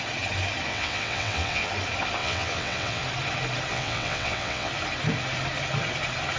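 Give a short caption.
Kitchen faucet running into a stainless steel bowl of rice as the rice is rinsed by hand.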